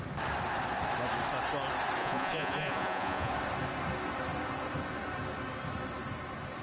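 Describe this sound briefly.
Crowd noise from a packed football stadium: a steady background din.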